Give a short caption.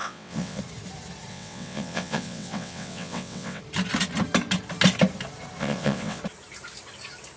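Dishes and glassware being handled at a kitchen sink: scattered sharp clinks and knocks.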